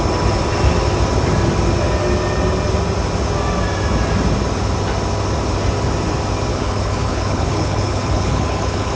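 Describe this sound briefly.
Electric commuter train running in over the station's points and crossings, its wheels clattering loudly.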